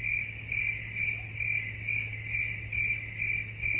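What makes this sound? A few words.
cricket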